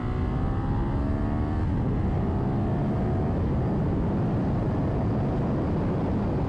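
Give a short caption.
Ducati Hypermotard 939's L-twin engine accelerating hard under throttle.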